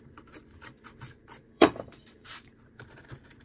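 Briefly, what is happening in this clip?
Carving knife cutting and scraping cottonwood bark by hand: irregular small slicing cuts and scratches.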